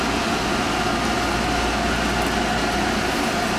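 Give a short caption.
Steady kitchen hum of ventilation and gas burners under pots of boiling bone broth.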